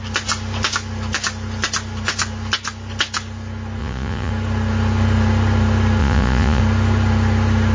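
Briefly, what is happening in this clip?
Pneumatic air nailer firing into a wooden board.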